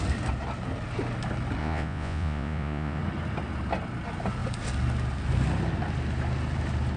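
A 4x4 SUV's engine running at low revs as the vehicle crawls slowly off-road through tall grass, with the hum swelling a little about four and a half seconds in. Occasional light clicks and knocks sound over it.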